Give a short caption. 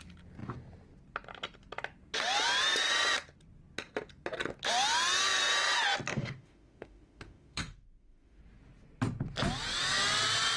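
A drill motor whirring in three short bursts, each rising in pitch as it spins up and dropping as it stops, after a few light clicks of parts being handled.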